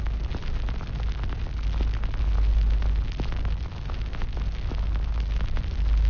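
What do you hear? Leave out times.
A large fire burning: a deep steady rumble with constant crackling and popping.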